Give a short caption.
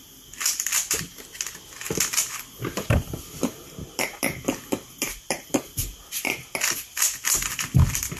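Plastic 3x3 speed cube being turned fast by hand: rapid runs of clicks and clacks as its layers turn and snap into place during a solve.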